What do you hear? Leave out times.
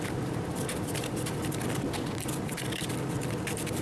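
Small decks of game cards shuffled by hand: faint, soft flicking and patter of cards, with a few light taps as decks are squared and set down on the table.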